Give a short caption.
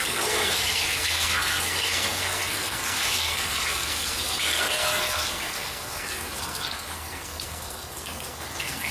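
Antifreeze coolant poured steadily from a jug into a Ford 800 tractor's new radiator, filling the cooling system.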